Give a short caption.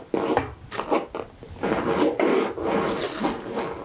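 Long fingernails tapping and scratching on a fabric makeup bag, in rapid, uneven strokes with a few brief pauses.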